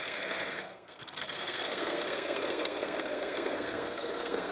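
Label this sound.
wood lathe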